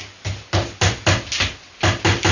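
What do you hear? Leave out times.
Claw hammer tapping nails into a wooden post to pin old irrigation hose in place: scattered light taps.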